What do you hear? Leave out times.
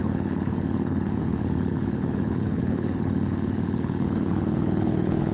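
Yamaha Road Star V-twin motorcycle engine running under way.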